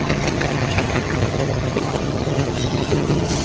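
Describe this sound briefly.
Miniature train running along its track, heard from an open passenger car: a steady rumble with faint clicks.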